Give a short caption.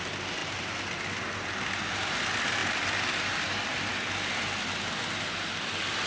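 HO-scale model trains running on the layout: a steady rolling hiss of small metal wheels on the rails and the whir of the locomotive motors.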